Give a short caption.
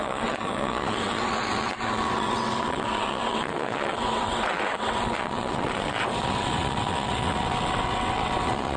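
A motorboat engine runs steadily under way, its pitch holding even, over a constant rush of wind and water noise.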